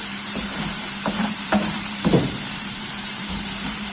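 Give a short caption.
Chopped onions and spices sizzling in oil in a frying pan, with a few soft knocks of the spoon stirring them.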